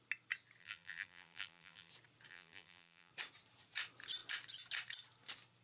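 Sharp metallic clicks and clinks of a Zippo lighter being handled: the steel insert pushed back into its case, then a quick run of clicks about halfway through as the lid snaps open and the flint wheel is struck, and the lighter lights.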